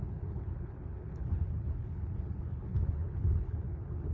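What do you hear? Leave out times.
Low tyre and road rumble heard inside the cabin of a Hyundai Palisade cruising at speed, swelling now and then with the road surface.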